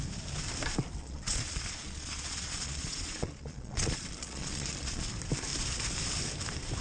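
Mountain bike rolling fast down a leaf-covered dirt trail: wind rumbling on the microphone and tyres crunching through leaves, with a few sharp knocks and rattles from the bike over bumps.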